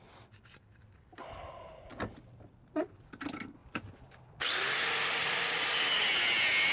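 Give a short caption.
A few knocks and clanks of metal being handled at a vise.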